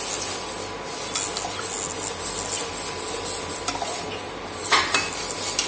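A steel ladle scraping and clinking against a stainless-steel kadai as boiled dal is ladled in and stirred, with a sharper clink about four and a half seconds in.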